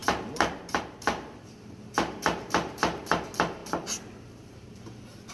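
Chef's knife slicing an onion on a plastic cutting board: two runs of quick, even chops, about three to four a second, with a short pause between them. The chopping stops about four seconds in.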